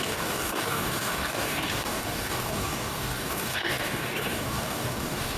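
A hooked carp splashing once at the water's surface about three and a half seconds in, a short wet slap, over quiet background with a faint click near the start.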